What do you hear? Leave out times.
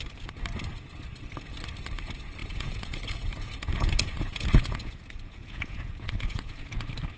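Ellsworth Evolve mountain bike running fast down a dirt trail: a steady rumble of tyres on the ground and rattle from the bike. Sharp knocks come as it hits bumps.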